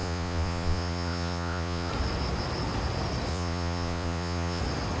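Outdoor ambience of insects trilling in a steady, pulsing high chorus over a low rumble. Three faint short chirps come a little over a second in.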